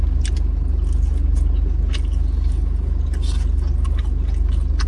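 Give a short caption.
Eating sounds: chewing, with a fork scraping and clicking in a small plastic cup, over a steady low rumble of a car's cabin.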